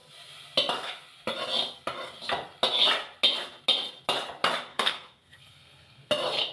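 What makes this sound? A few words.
ladle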